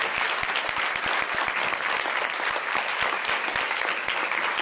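Audience applauding: a steady clatter of many hands clapping, with some sharp claps close by.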